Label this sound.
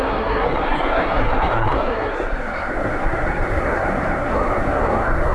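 jet airliner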